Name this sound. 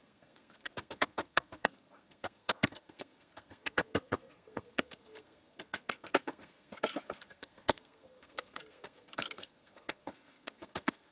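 carving gouge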